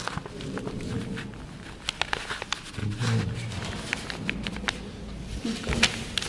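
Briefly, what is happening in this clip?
Rustling and crinkling of fabric and a crumpled red sheet being handled and stitched by several hands, with scattered sharp clicks and taps.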